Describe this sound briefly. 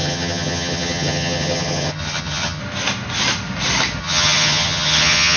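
Stationary belt sander running with a wooden dowel pressed against the belt.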